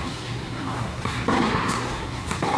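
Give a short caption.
Tennis ball being struck by rackets and bouncing on a hard court in a large indoor hall.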